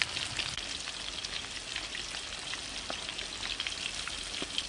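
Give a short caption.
Breadcrumb-coated frog pieces deep-frying in hot oil in a wok.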